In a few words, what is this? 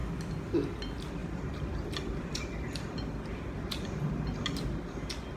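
eating utensils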